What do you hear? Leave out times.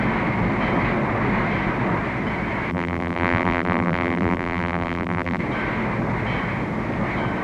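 Steady rushing noise of a passenger train at a station, continuous.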